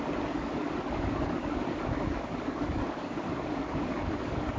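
Steady machine hum and rumble with no clear strokes or clicks, from a running motor.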